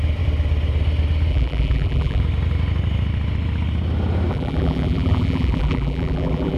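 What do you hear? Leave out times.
Harley-Davidson V-twin motorcycle engine running steadily under way on the road.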